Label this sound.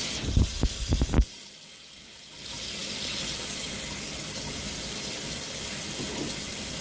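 kitchen faucet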